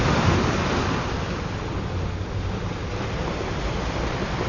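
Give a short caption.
Ocean waves breaking and washing in, with two swells of surf over a steady rush.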